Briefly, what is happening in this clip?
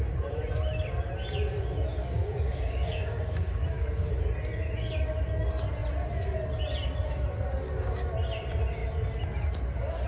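Rural morning ambience.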